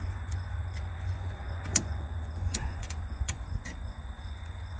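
Five sharp, light clicks from small parts being handled at the top of a 1982 Jeep CJ7's stripped steering column, about two to four seconds in. They sound over a steady low hum and chirping insects.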